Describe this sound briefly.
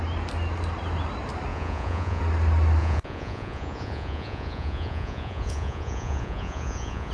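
Outdoor ambience.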